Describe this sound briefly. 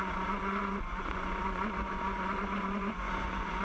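Shifter kart's 125cc two-stroke engine under full racing load. Its note climbs, drops and climbs again many times as the kart accelerates, shifts and slows through the corners.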